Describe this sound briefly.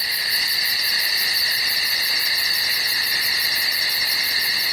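Steady night chorus of insects: a high-pitched trilling with a fast, even pulse.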